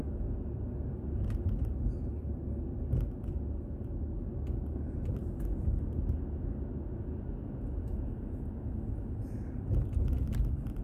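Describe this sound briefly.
Car driving, heard from inside the cabin: a steady low rumble of engine and road noise, with a few light knocks scattered through it.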